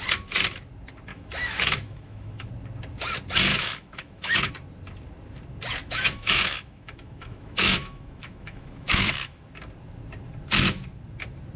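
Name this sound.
power tool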